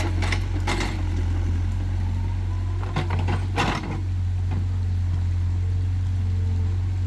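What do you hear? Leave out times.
Excavator engine running steadily under load, with repeated clanks and knocks as the bucket scrapes and pushes rocks.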